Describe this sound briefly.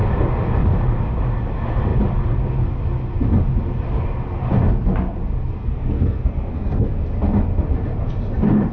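Tobu Spacia X limited express train running, heard from inside the passenger car: a steady low rumble of wheels on rails with scattered clicks and knocks.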